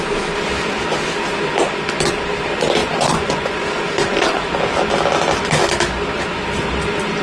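Clear plastic lid being pried off a plastic takeout container: a series of sharp plastic clicks and crackles over about four seconds, the loudest about two seconds in and again near six seconds.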